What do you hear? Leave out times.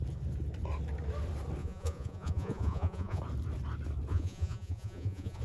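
North American Mastiff puppies at play, making brief scattered whimpers and breathing sounds over a steady low hum.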